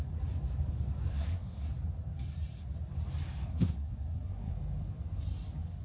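Road noise inside a moving car: a steady low rumble from the tyres and engine, with a hiss that rises and falls several times as the tyres run over the wet, snowy road. It drops away near the end.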